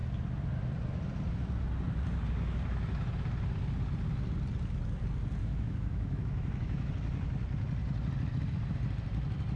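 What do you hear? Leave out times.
Several motorcycles running at low speed just ahead in slow traffic, a steady low engine sound.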